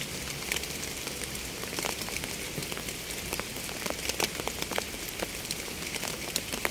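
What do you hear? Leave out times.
Steady rain falling: an even hiss dotted with many sharp taps of individual drops.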